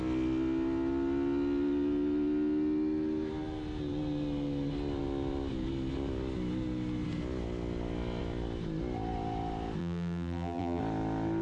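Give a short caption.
Sport motorcycle engine heard from on the bike, its pitch rising and falling with the throttle while riding.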